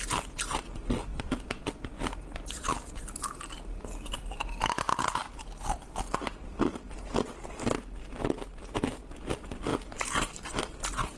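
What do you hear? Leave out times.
Hard ice chunks being bitten and chewed.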